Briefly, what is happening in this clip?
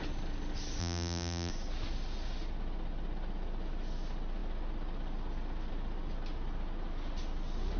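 Scania Omnicity articulated bus under way, heard from inside: its nine-litre diesel hums steadily.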